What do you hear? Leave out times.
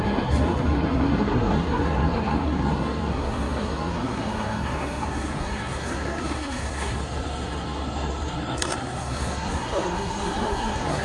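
City street traffic: a steady low rumble of passing vehicles, with indistinct voices of passersby.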